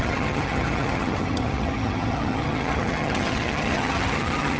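Steady car and road-traffic noise heard from inside a car: a low engine rumble with a steady hum over it, growing slightly louder toward the end.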